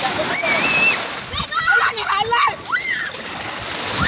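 Children shouting and squealing while playing in the sea, with water splashing around them. There are high calls about half a second in and a burst of shrieks about two to three seconds in.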